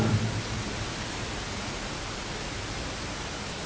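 A man's voice trails off in the first half second, then a steady, even hiss of recording noise fills the pause.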